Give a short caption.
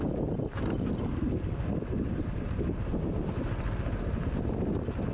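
Honda XRM 125 Fi motorcycle riding down a rough dirt road: wind buffeting the action camera's microphone, with the single-cylinder engine running and the tyres on loose dirt and stones underneath.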